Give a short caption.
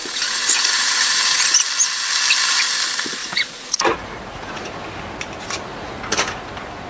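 Electric kettle heating water.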